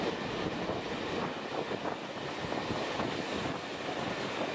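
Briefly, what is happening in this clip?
Running noise of a passenger train heard from an open coach window: wheels rolling on the rails with clicks and rattles, and the rush of air past the moving train, steady throughout.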